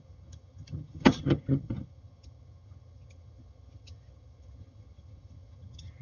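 Small metal-and-wood handling noises while grip screws are unscrewed from a 1911-style pistol with a screwdriver: one sharp click a little over a second in, a few quick knocks right after, then faint scattered ticks.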